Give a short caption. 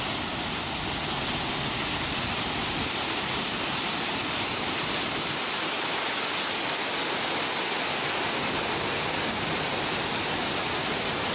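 Dam release: water jetting from a concrete dam's outlet into the churning stilling basin below, a loud, steady rush.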